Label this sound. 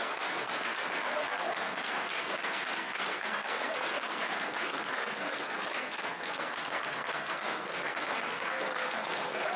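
applause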